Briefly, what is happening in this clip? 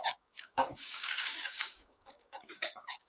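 A person eating spicy egg masala curry and rice: wet chewing and lip smacks heard as a run of short clicks.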